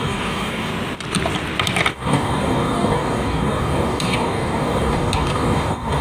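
A few light clicks and taps of metal parts being handled at a small benchtop lathe's toolpost, scattered over a steady background hiss, with a small cluster of them about a second in.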